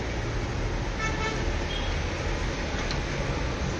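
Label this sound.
traffic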